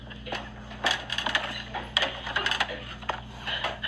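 Packages being pulled from a store shelf and handled: irregular crinkling and rustling of packaging, with sharp clicks and knocks.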